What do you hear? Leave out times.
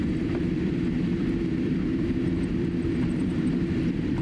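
Cabin noise of a Boeing 787-8 taxiing: a steady hum from its GEnx-1B turbofans at low taxi power and the cabin air system, with a few low droning tones that do not change.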